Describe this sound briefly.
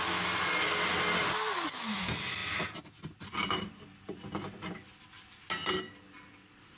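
A hand file scraping along steel square tubing in irregular strokes, with the clatter of the tubes being handled.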